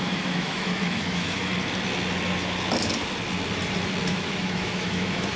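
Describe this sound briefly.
K'nex ball machine running: a steady hum of its lift motors and chains, with scattered clicks and clacks of plastic balls rolling through the tracks and gates.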